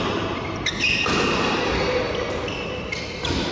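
Badminton rally: racket strings hitting the shuttlecock several times at irregular intervals, with short high squeaks in between.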